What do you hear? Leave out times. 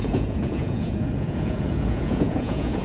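A freight train of container flatcars passes close by: a heavy rumble of wheels on rail with repeated clacks over the rail joints, and high-pitched wheel squeals a few times.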